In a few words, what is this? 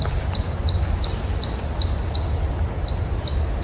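chirping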